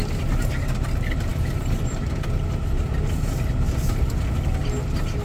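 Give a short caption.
Heavy concrete truck's diesel engine running steadily as it drives over a dirt road, heard from inside the cab as a constant low rumble.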